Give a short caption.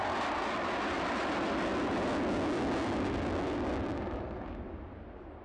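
F-16 Fighting Falcon's afterburning Pratt & Whitney F100 turbofan making a loud, steady jet noise as it passes in afterburner.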